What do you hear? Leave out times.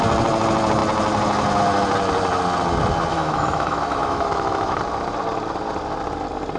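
Dadalt MR 60 minimoto's two-stroke engine running under way at a steady high pitch, rising a little.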